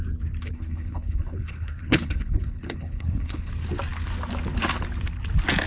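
Light clicks and knocks of fishing tackle being handled in a small boat, over a steady low rumble. One sharper click comes about one and a half seconds in, and a grainy hiss builds near the end.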